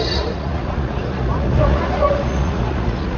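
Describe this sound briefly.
City street ambience: a steady low rumble of road traffic, with voices of passers-by talking in the background.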